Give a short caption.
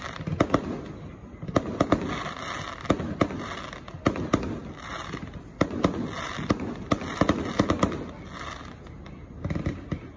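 Fireworks display.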